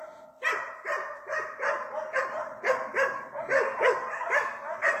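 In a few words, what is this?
dog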